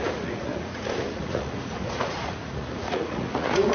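Indistinct talking among several people in a small practice room, mixed with scattered soft knocks and rustles of people moving on the mats.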